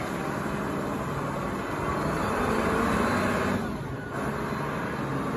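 Large Caterpillar forklift's engine running steadily as the truck drives and turns, dipping briefly about four seconds in.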